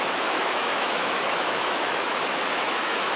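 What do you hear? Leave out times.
Low ocean surf washing in over a flat sandy beach: a steady, even wash with no separate wave crashes standing out.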